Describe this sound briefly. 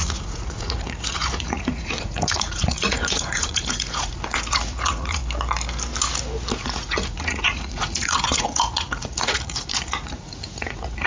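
Close-miked chewing of grilled kirimochi rice cake glazed with soy sauce, a dense run of sharp, crunchy clicks and wet mouth sounds.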